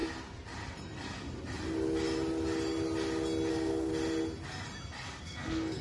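Steam locomotive's whistle sounding several notes at once: a short blast, then a long blast, then another long blast starting near the end.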